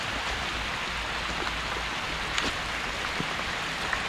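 Steady rushing noise with a few faint ticks.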